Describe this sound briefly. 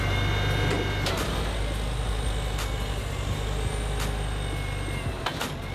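Propane forklift engine running steadily while the forklift lifts and carries a loaded pallet, with a few sharp knocks.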